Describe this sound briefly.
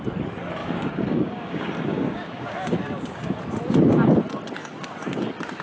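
Spectators and players calling out and talking.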